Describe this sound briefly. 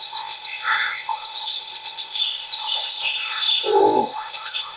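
Kittens mewing.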